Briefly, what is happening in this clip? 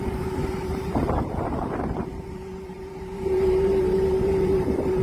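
A boat's motor humming at a steady pitch, with wind buffeting the microphone in gusts and a low rumble underneath.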